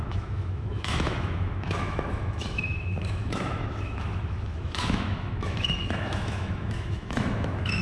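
Doubles badminton rally on a wooden gym floor: a string of sharp racket strikes on the shuttlecock with short squeaks of court shoes between them, over a steady low hum. The loudest strike comes near the end.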